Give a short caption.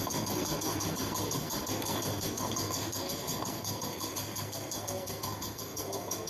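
Live-steam model stationary engine running.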